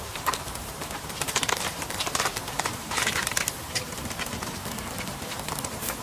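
Steaks grilling on a wire rack over charcoal embers: faint, irregular crackles and pops from the fire and the dripping fat, with a few louder clusters of pops.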